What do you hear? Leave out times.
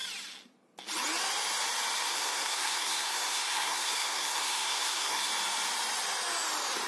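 iBell 280 W corded electric screwdriver-drill with a 4 mm metal bit drilling through thin sheet metal.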